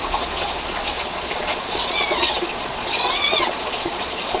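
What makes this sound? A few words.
kitten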